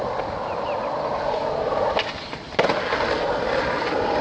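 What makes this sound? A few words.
skateboard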